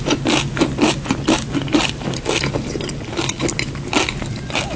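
Crispy coating of a gold-coloured spicy fried chicken drumstick crackling as it is handled close to the microphone: a quick, irregular run of small crackles and clicks, with a louder one near the end.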